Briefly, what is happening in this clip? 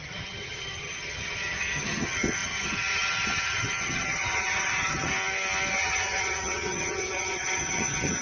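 Cordless brushless rotary tool running steadily with a steady whine, polishing the inside of a Predator 212 cylinder head's port with a fine 320–400 grit padded abrasive bit.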